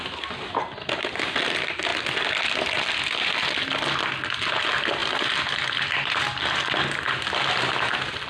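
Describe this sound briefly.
Foil pouch of powdered milk formula crinkling and rustling as it is handled and scooped from, with many small clicks and taps.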